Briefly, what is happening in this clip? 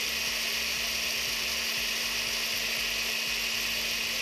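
Countertop blender motor running steadily at high speed, puréeing a liquid marinade of tomato, onion and pepper until smooth.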